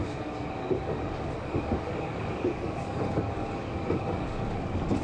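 Kraków tram running along its track: a steady low rumble of wheels on rail with irregular knocks. A short high beep sounds just before the end.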